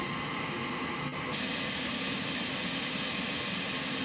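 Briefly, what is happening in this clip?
Aircraft engines running steadily.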